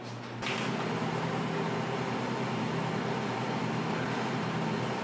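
A small electric machine switches on with a click about half a second in and then runs with a steady hum, with a couple of light knocks later on.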